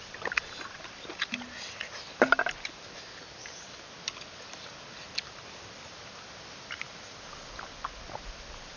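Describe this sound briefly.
Small clicks and knocks of a clay water jug and clay cups being handled, with water poured from the jug into a cup.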